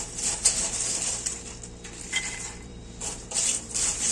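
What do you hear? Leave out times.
Freshly popped popcorn handled in a stainless steel pot: light rustling and scraping, with a few soft metal clinks from a lid or utensil against the pot.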